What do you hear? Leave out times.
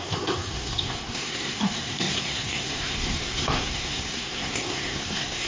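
Marinated meat sizzling over a charcoal grill.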